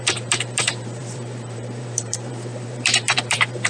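Typing on a computer keyboard: a few separate keystrokes, a pause of about two seconds, then a quick run of keystrokes near the end.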